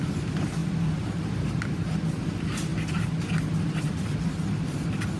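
Paintbrush working paint onto a cardboard paper towel roll: faint, scattered scratchy strokes over a steady low hum.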